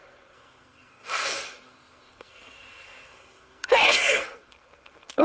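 A person close to the microphone sneezing. Two sharp hissy breaths come first, then a loud sneeze about four seconds in, followed by a shorter vocal sound.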